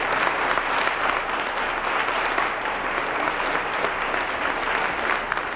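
Audience applauding, many hands clapping at once in a dense steady patter that slowly fades toward the end.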